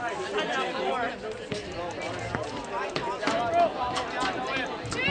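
Voices of players and spectators calling out and chattering at a distance across a soccer field.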